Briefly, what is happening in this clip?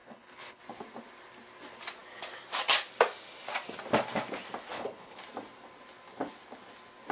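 Irregular clicks and taps from hands working on a Stihl backpack blower's backplate frame while fitting the shoulder straps and pads.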